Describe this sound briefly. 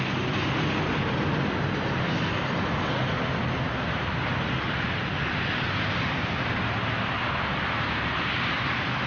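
Steady road traffic noise with a low engine hum from vehicles.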